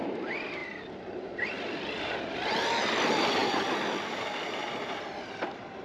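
Arrma Outcast 4S RC truck's brushless motor whining as it is driven hard, the pitch rising in several bursts of acceleration over a steady rushing noise.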